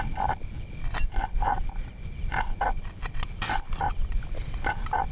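A pack of golden jackals calling loudly in chorus: many short, repeated yelping wails overlapping one another, over a steady high trill of crickets.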